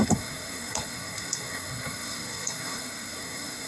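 A few faint, sharp computer mouse clicks: two close together at the start, a crisper one about a second in, then a few fainter ticks.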